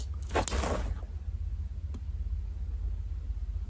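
Brief rustling from handling an Adidas Adizero Prime SP track spike in the first second, then a single faint click about two seconds in, over a low steady hum.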